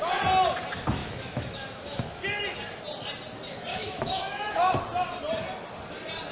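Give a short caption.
Boxing ring sounds: a few dull thuds of punches and boxers' footwork on the canvas, under short shouts from the corners and crowd.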